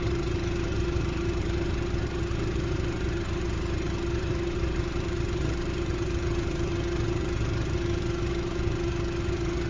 Maribor, Studenci station - train engines
train engine ideling, freight train is passing by
Maribor, Slovenia, 30 May